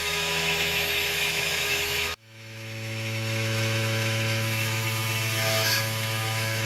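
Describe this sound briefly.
Benchtop mini wood lathe's small motor running steadily while a hand gouge shaves a thin wooden dowel down to a taper, a hiss of cutting over the motor's hum.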